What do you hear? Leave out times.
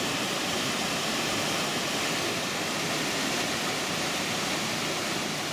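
Creek water rippling over rocks.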